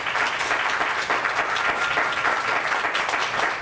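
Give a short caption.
Audience applauding steadily after a magic trick's finale, a dense even clapping.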